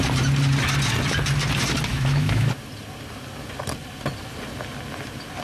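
Toyota Tacoma pickup engine running at low revs as it crawls over rocky ground, with crackling and clicking from the tyres and rocks underneath. It cuts off suddenly about two and a half seconds in, leaving only a faint background with a couple of light clicks.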